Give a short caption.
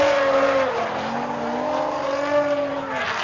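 Drift cars sliding past, their engines revving up and falling back over and over as the drivers work the throttle, with tyres squealing.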